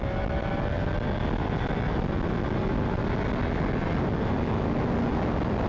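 Yamaha R1M sport bike ridden at highway speed: a loud, steady rush of wind over the microphone, with the inline-four engine's note faintly audible and rising slightly in the first second or so.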